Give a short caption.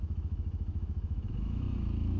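The 2021 Sinnis Terrain 125's 125cc single-cylinder engine running on the move.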